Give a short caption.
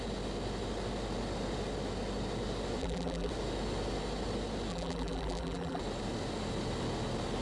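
Single piston engine and propeller of a light aircraft on final approach, heard from inside the cabin as a steady drone.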